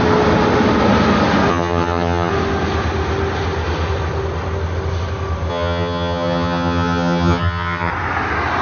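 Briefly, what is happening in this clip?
Semi-trailer trucks passing on a motorway.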